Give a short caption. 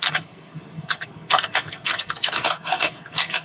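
Typing on a computer keyboard under a clear plastic cover.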